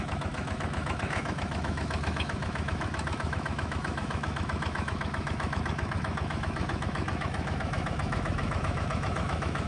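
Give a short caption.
Kubota RT155 single-cylinder diesel engine of a walking tractor with rotary tiller, running steadily with a fast, even chug.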